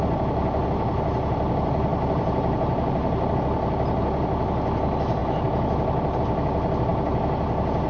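Caterpillar C-9 ACERT diesel engine of a 2004 Neoplan AN459 articulated transit bus running with a steady drone, heard from the back seats inside the bus.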